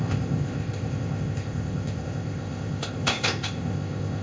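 Steady hum of commercial kitchen ventilation, with a quick run of four metallic clinks of a utensil against sauté pans on the range a little after two and a half seconds in.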